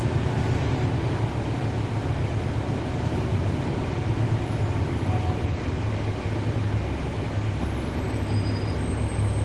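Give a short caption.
A NABI 40-SFW transit bus's Cummins ISL9 diesel engine running with a steady low drone.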